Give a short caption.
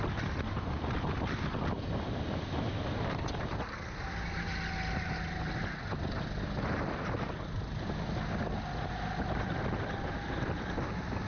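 Rental kart engines heard onboard at racing speed, loud and steady, the engine note climbing and falling as the throttle opens and closes through the corners.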